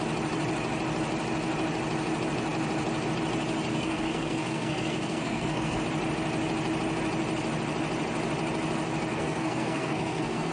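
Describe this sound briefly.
Napkin paper folding machine running at speed: a steady, dense mechanical running noise with a constant hum.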